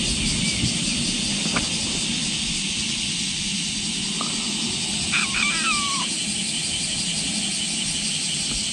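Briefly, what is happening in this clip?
Kittens mewing.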